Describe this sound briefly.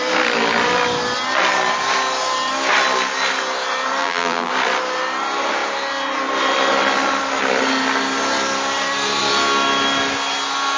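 Align T-Rex 700 radio-controlled helicopter flying aerobatics, its rotor and drive pitch rising and falling again and again as it manoeuvres and passes by.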